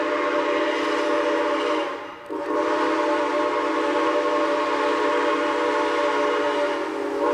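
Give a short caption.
Steam whistle of Strasburg Rail Road 2-6-0 Mogul No. 89, a chord of several steady notes: a short blast.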